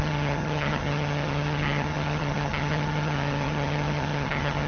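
About five scattered clicks from a hand working an Acer Aspire laptop's controls, over a steady electrical hum.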